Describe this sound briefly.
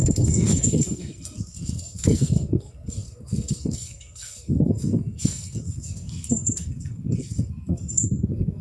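A cat scuffling and rolling about on a hard floor close to the microphone.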